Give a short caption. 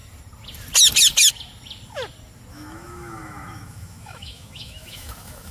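Indian ringneck parakeets giving short, shrill calls.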